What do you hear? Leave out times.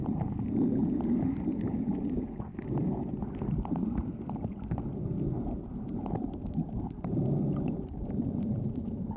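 Muffled, churning water and bubbling gurgles picked up by an action camera held underwater, the sound dull and heavy with almost nothing high-pitched.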